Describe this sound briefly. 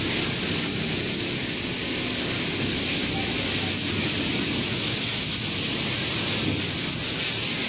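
Steady hissing din of sewing machines running on a garment factory floor, with a CNC pattern sewing machine stitching a cushion piece in its template.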